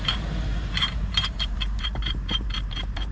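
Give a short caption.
Pipe wrench working on old threaded steel gas fittings at a meter: metal clicks, scrapes and knocks over a steady low rumble.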